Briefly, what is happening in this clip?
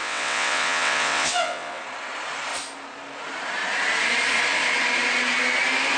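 Front-loader garbage truck's diesel engine idling.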